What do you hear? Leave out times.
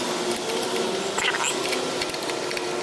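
Light scattered clicks and scrapes of hand work on a small engine's overhead-valve cylinder head and rocker arms, over a steady outdoor background hiss.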